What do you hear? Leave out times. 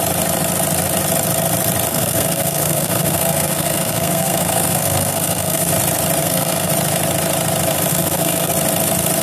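Yamazaki Bluebird 1200 all-metal sewing machine running steadily on its electric motor, stitching through denim.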